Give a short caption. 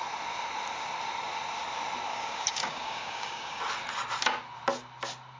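A steel chisel clicking and scraping against wood as trim and veneer are pried off.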